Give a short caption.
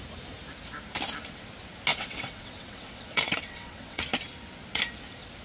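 A hand tool striking repeatedly.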